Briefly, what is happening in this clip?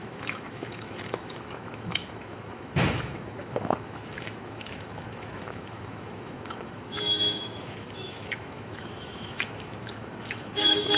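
Close-miked eating sounds: chewing and mouth clicks, with fingers mixing rice and wiping across a steel plate.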